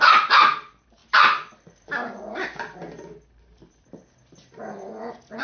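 Cairn terrier puppy barking at an empty plastic bottle in play: three quick, loud barks at the start and one more about one and a half seconds in, then quieter, lower vocal noises.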